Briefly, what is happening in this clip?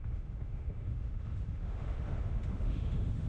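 Wind buffeting the microphone of a skier's camera, with skis sliding on snow throughout.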